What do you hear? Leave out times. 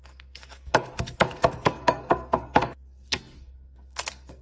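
Food-preparation sounds from a series of short clips: knocks, cracks and quick taps of a knife and food on a plastic cutting board as raw poultry is cut, with stretches of crackling and hiss between them.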